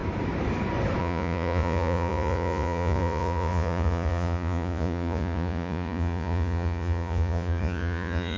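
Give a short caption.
FER E464 electric locomotive and its double-deck coaches passing at speed.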